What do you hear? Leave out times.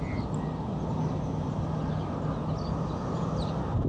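Steady low outdoor background rumble with faint, scattered bird calls.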